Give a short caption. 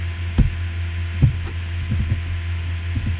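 Computer keyboard keys pressed one at a time at irregular intervals.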